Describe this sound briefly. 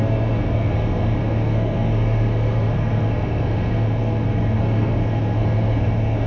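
Light single-engine plane's piston engine and propeller running steadily at high power while climbing out after takeoff, heard from inside the cockpit as a constant low drone.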